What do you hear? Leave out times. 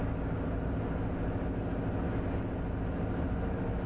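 Ferry KM. Barcelona IIIA's engines running steadily under way, heard from the open deck over the rush of water along the hull.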